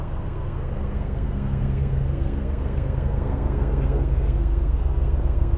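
Low, steady engine hum from an unseen engine, growing louder over several seconds and easing slightly near the end.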